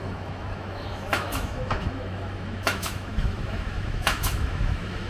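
Outdoor pedestrian street ambience with faint voices and a steady low hum, crossed by sharp double clicks that repeat about every second and a half.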